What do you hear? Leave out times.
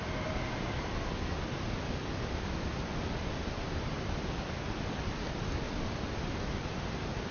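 Steady, even rushing outdoor noise.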